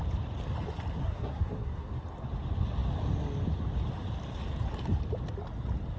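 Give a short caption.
Wind buffeting the microphone over the steady wash of sea water lapping at the shore.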